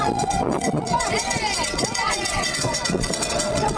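Spectators cheering and calling out, many overlapping voices rising and falling, over a steady run of sharp taps.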